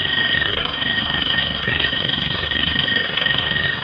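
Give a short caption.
Mechanical bell alarm clock ringing with a fast metallic rattle.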